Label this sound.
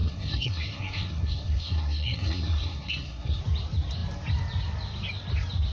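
rooster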